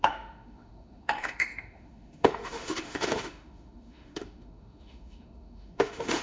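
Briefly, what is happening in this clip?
Granulated sugar being measured and poured into a glass mixing bowl.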